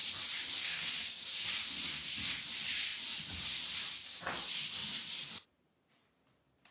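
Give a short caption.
Long-handled scrubbing brush scouring a wet, soapy tiled floor in repeated back-and-forth strokes.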